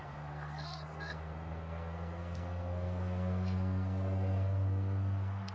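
Low, steady engine hum that swells over the second half and eases off just before the end.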